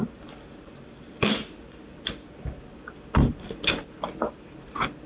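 Duct tape and scissors being handled: a scattered series of short snips, clicks and rustles as tape is readied to be cut.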